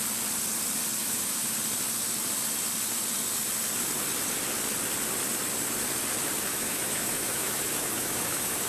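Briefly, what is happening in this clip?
Portable bandsaw mill's gasoline engine running steadily at speed as the band blade cuts through a white ash log, an even, unbroken noise that cuts in abruptly.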